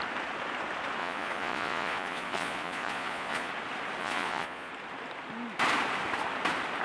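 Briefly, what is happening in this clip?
Steady rushing of a river, with a few sharp clicks and knocks scattered through it.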